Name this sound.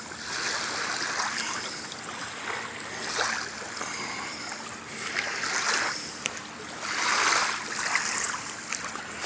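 waves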